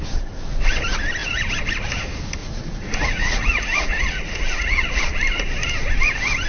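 Fishing reel being cranked against the pull of a hooked fish, its gears making a warbling, zipper-like whine that wavers with each turn of the handle. The reeling comes in two spells, with a short pause about two and a half seconds in.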